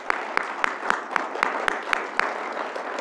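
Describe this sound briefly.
Audience applauding.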